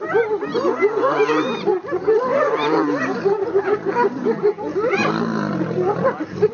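Lions and hyenas fighting: many overlapping growls and short rising-and-falling calls from several animals at once, continuous with no break.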